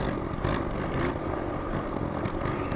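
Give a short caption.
Motorcycle engine running steadily while under way. It is mixed with a dense, even rush of noise that stays loud throughout.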